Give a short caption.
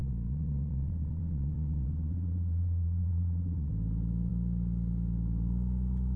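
Jeep Cherokee XJ rock crawler's engine running at low revs as it crawls up a steep sandy ledge.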